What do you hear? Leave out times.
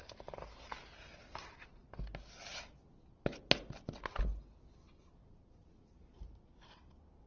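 Wooden spoon stirring and scraping wet, sticky bread dough around a bowl.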